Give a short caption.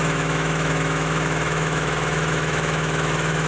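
Vertical pellet mill with a 4 mm die running steadily, pressing feed into pellets; the machine's drive makes an even, unchanging drone with fixed tones.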